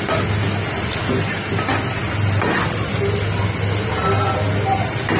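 Mughlai paratha shallow-frying in hot oil in a black frying pan, sizzling steadily as it browns, with three sharp taps of a metal spatula pressing and moving it in the pan.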